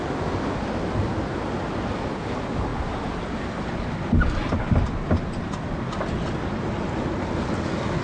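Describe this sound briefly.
Surf washing against the rocks and the hull of a sailboat aground, with wind, as a steady rushing noise.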